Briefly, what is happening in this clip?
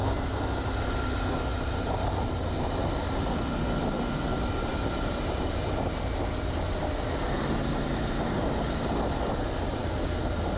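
Triumph Scrambler 1200XE's 1200 cc parallel-twin engine running steadily on the move, its note shifting a little in pitch now and then, under a constant rush of road and wind noise.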